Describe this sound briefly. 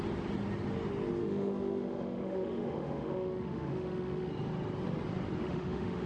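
Diesel engine of a Mercedes-Benz OH-chassis coach idling close by: a steady low rumble.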